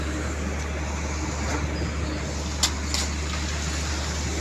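Steady low rumble of a heavy diesel vehicle engine running, such as a concrete mixer truck at a concrete pour, with a few faint short clicks around the middle.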